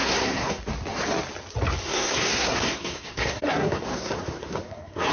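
Packaging rustling and crinkling in uneven surges as a folded storage bin is unwrapped and handled.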